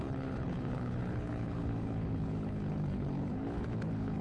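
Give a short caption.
Rally car engines revving hard and easing off over and over, the engine note climbing and falling through the gears.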